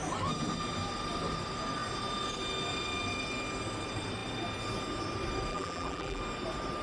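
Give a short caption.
Steady din of a machinery exhibition hall: a low rumble and hiss.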